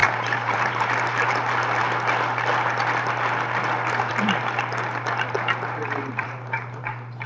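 Audience applauding: it starts abruptly, holds steady, then thins to a few scattered claps and stops near the end.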